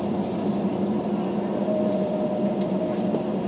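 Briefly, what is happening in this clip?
Steady hum and rush of air inside an Airbus A321 cabin parked at the gate, with several even, unchanging tones and a few faint clicks.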